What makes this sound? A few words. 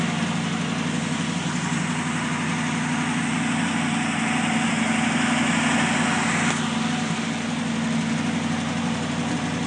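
truck engine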